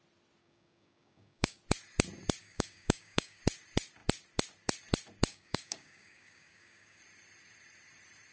Sound effects > Objects / House appliances
Turning on a gas stove, leaving the flame for a bit and then turning it off
turn-on, cooker, stove, cook, cooking, gas-stove, kitchen, flame, burner, gas